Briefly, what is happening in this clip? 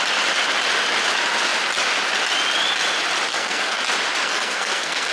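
Arena crowd applauding.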